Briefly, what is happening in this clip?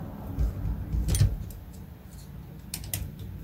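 Hex driver turning screws in a plastic RC crawler chassis.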